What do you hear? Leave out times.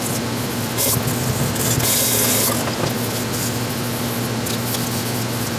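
Brief hissing rubs from cleaning plastic cordless-phone parts.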